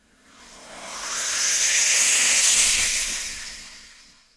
to make this one, I just had to inhale loudly
riser, one-shot, wind, air, inhale